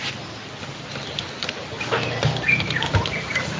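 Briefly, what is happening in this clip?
Chickens clucking faintly.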